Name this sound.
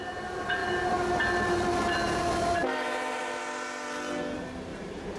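freight train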